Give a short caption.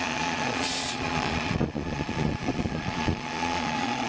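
Heavy-duty rotator tow truck's diesel engine running steadily with a constant whine. It is driving the boom winches that are lifting a rolled-over cement truck back onto its wheels.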